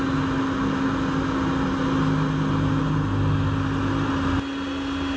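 Dongcheng 2000 W electric heat gun running: a steady fan-motor hum with a rush of blown air, with a brief dip about three-quarters of the way through.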